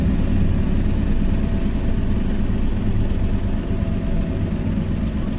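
Airport apron bus's diesel engine running as the bus drives, heard from inside the passenger cabin as a steady low rumble.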